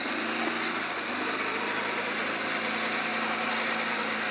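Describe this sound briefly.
2004 Polaris 600 twin ATV engine idling with a choppy beat.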